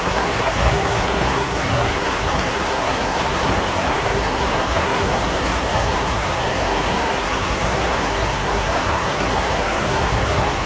Irrigation waterway, The sound of water, Streams waterway, Very hot weather
Zoom H2n MS+ XY
Taitung County, Taiwan